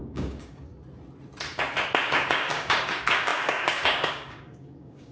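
Rapid hand clapping, about six claps a second, starting about one and a half seconds in and lasting close to three seconds, with a couple of softer knocks just before it.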